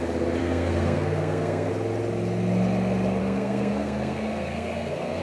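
An engine running at low, steady speed, its pitch drifting slightly up and down.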